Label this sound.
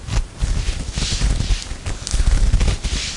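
fabric scratching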